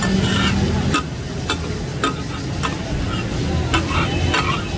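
Metal spatulas clanking against a flat iron griddle (tawa) in takatak cooking, with sharp, irregular strikes roughly every half second over a steady low rumble. The kidneys and testicles are simmering in liquid on the griddle.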